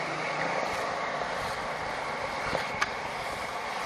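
Skateboard wheels rolling over smooth concrete: a steady rolling hiss, with a couple of light clicks near the end.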